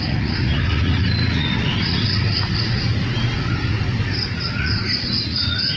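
Outdoor garden ambience of insects and birds. Runs of high, evenly repeated chirps, about five a second, come and go over scattered short bird calls, with a low steady hum underneath.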